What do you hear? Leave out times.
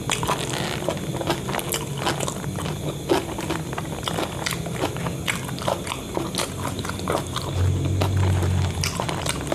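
Close-miked eating: a person biting into and chewing a soft-bun burger with meat patty, lettuce and cucumber. Many short wet clicks and crunches come irregularly throughout.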